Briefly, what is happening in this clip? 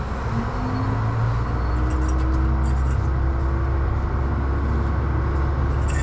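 Diesel railcar engine pulling away from a station. It revs up with a rising pitch and a heavy low rumble, holds steady under power.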